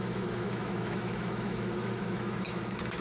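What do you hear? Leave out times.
A steady mechanical hum runs throughout, with scattered sharp clicks and taps of a metal ladle and wire strainer knocking against a pan as boiled chicken feet are scooped out.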